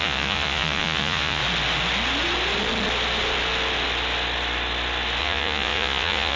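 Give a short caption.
Loud steady static hiss with a low electrical hum, as carried on the audio channel of an analog FPV video link.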